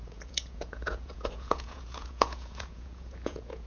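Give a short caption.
Close-miked bites and chewing of a thick-filled macaron (ttungcarong), the crisp shell giving sharp little crunches.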